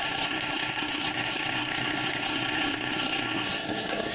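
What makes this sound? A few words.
drill press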